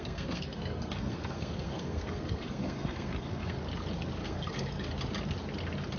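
Fish frying in oil in a pan on a portable butane camp stove: a steady sizzling hiss with fine crackles.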